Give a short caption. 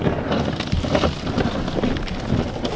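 Boots crunching on a gravel shore, and a wooden canoe set down and turned over on the stones, its hull scraping and knocking on the gravel.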